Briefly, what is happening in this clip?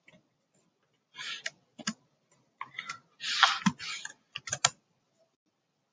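Computer keyboard keystrokes in short, irregular runs as code is typed.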